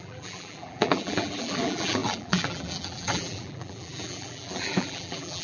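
Metal clanks and scrapes of a baking tray and oven door being handled, with a few sharp knocks about a second in, around two and a half and three seconds, and near five seconds, over a steady hiss.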